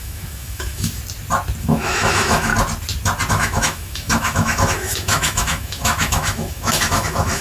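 A coin scraping the scratch-off coating from the panels of a lottery scratchcard in faint, irregular short strokes.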